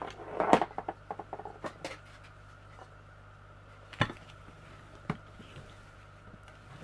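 A few sharp clicks and light taps over a faint steady hum: a rolling pin being handled and pressed over a diamond painting canvas to seat its resin beads. The loudest click comes at the very start, with two more about three and a half and five seconds in.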